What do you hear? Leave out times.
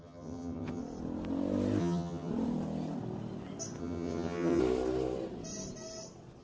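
Small motorbike or scooter engines passing close by one after another.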